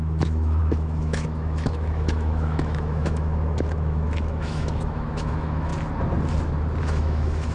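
Footsteps on rock and gravel, about two steps a second, with a steady low rumble underneath.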